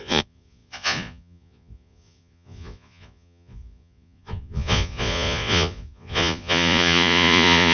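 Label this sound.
cordless drill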